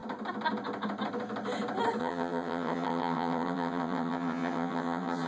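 Master Craft belt vibrator exercise machine running, its motor and shaking belt making a fast, steady rattle.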